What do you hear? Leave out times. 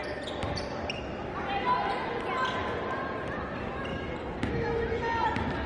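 Basketball game sound in a large gym: a basketball bouncing repeatedly on the hardwood court, over indistinct voices from players and crowd that echo in the hall.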